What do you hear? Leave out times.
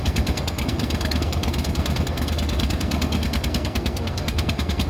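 A wooden boat's inboard engine running steadily under way, a loud rapid even chugging of fast repeated pulses.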